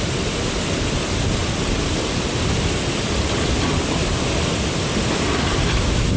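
Wind buffeting an outdoor camera microphone: a steady rush of noise with an unsteady low rumble underneath.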